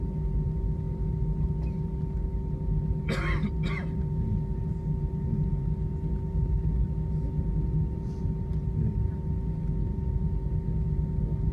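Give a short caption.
Cabin noise of an Airbus A320 taxiing after landing: a steady low rumble with a constant hum, the engines at idle.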